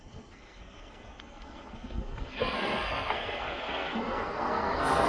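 Small waves breaking and washing up a sandy shore: faint at first, then a rushing swash of surf that starts about halfway in and grows louder.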